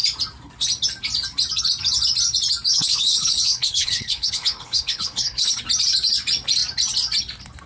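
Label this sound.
parrotlet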